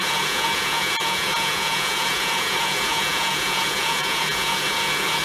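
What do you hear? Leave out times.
Electric stand mixer running steadily, beating a thick mashed sweet potato, butter and sugar batter in a glass bowl.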